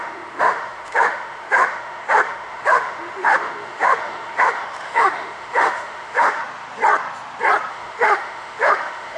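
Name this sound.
dog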